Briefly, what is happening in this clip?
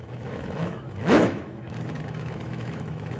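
Engine running steadily.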